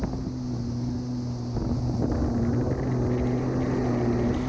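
Jet ski engine running steadily at speed while towing a tube, with the rush of water from the churning wake.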